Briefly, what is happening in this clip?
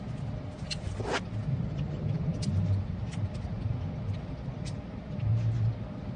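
Steady low rumble of a car's idling engine heard from inside the cabin, with a few short clicks and taps of eating and handling a plastic cup.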